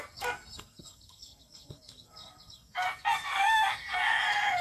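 A rooster crowing once: a long call that starts about three seconds in and lasts nearly two seconds.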